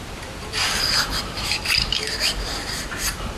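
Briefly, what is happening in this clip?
Brush on a cleaning rod scrubbing back and forth through a pistol barrel: rasping strokes in several bursts with short pauses between them.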